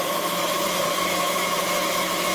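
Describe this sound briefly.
Countertop blender running at full speed, blending chopped soaked sea moss and water into a gel.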